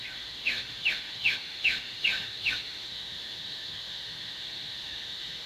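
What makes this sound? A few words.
bird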